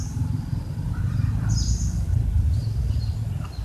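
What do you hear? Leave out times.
Cats chewing dry cat food.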